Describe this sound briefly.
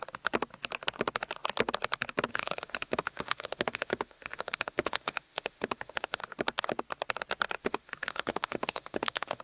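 Typing on a Womier K87 mechanical keyboard with Gateron Yellow linear switches.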